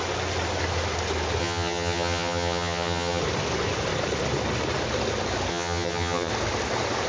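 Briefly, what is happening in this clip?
Small waterfalls splashing into a shallow rocky pool: a steady rush of falling water with a low hum underneath.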